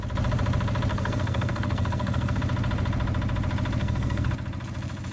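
Diesel engine of heavy road-paving machinery running steadily with a fast, even chug. It gets louder just under half a second in and drops back about four and a half seconds in.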